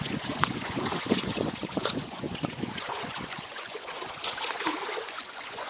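Small lake waves lapping and splashing against the side of a boat in irregular little slaps, with light wind on the microphone.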